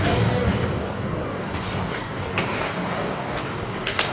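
Ice hockey play: a steady hiss of skates on the ice and arena noise, with a few sharp clacks of sticks and puck, one about two and a half seconds in and two close together near the end.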